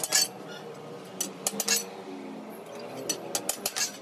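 Light metallic clinks and taps of stainless steel square tubes being handled and knocked against each other and the floor, coming in small scattered clusters.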